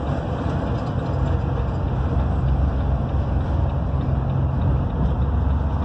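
Steady low engine drone and road noise heard inside the cab of a moving vehicle.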